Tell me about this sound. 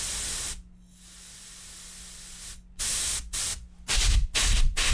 Sound effects > Objects / House appliances
Compressed air spray
The sounds from a can of compressed air being sprayed near a TalkGo mic, recorded in OBS and converted in Shotcut. This sound is original and was not taken from anywhere else.
can, burst, air